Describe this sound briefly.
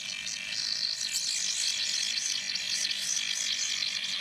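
Common kingfisher nestlings in the nest burrow giving a continuous, high, rasping buzz of begging calls.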